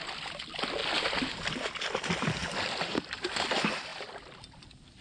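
Hooked redfish thrashing at the water's surface, a rapid run of splashes that dies down about four seconds in.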